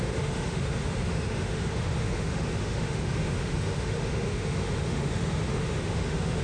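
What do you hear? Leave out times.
Steady tyre and wind noise inside the cabin of a 2019 Tesla Model 3 Long Range Dual Motor cruising at about 80 mph. It is a low, even rumble from the tyres on the pavement, with no engine note.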